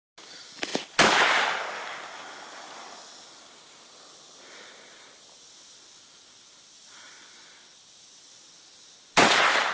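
Two AR-15 rifle shots about eight seconds apart, each followed by a long echo that dies away over a second or more. Two faint clicks come just before the first shot.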